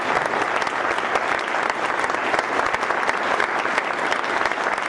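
Audience applauding: many hands clapping at once, steady in level.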